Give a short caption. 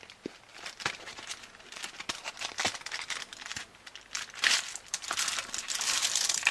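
Cardboard chocolate-bar box being torn open and the foil-wrapped bar pulled out and handled.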